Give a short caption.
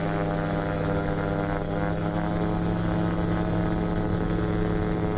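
P&M Quik flexwing microlight's engine and propeller opening up to take-off power.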